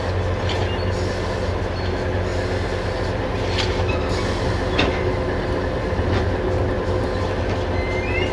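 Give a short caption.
BR232 'Ludmilla' diesel locomotive running steadily as it slowly moves a line of dead ÖBB class 1014 electric locomotives, with a few short wheel squeals from the rails.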